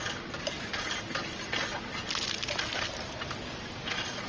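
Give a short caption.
Hand-operated cast-iron water pump being worked: an irregular run of metallic clanks and clinks from the pump handle, with water running into a small kettle held under the spout.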